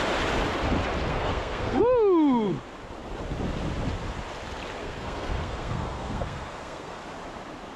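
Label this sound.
kayak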